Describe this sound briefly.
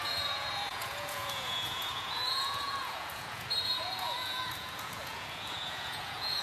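Busy indoor volleyball hall din: many voices calling and chattering, ball hits, and short high squeaks, typical of sneakers on the sport court floor, repeating throughout.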